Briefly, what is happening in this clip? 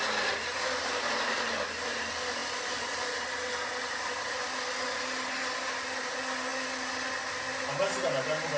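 Electric blender running steadily, blending watermelon into a smoothie.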